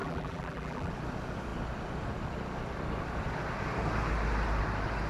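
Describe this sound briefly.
Steady riding noise from a moving motorcycle.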